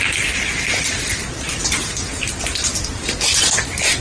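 Slime being worked by hand: faint, scattered small clicks and pops, in a cluster at the start and another toward the end.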